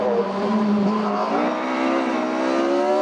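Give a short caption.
A VW Scirocco Mk1 hillclimb car's 2.0-litre naturally aspirated Spiess SP G02 race engine revving hard toward 9,000 rpm under full throttle. Its pitch climbs through each gear and drops at every upshift.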